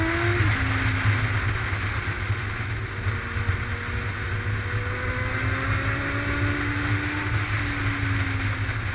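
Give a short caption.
Motorcycle engine heard from on board, with heavy wind noise on the microphone.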